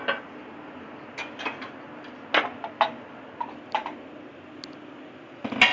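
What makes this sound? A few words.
dishes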